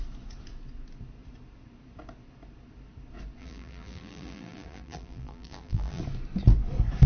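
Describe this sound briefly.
Irregular clicks and light scratching of a blade cutting through the seal sticker on a sealed card box case, with handling taps.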